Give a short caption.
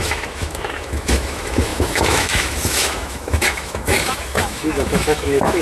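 A large boxed couch in cardboard and plastic wrap being handled and tipped upright: scattered knocks and rustles, with faint voices.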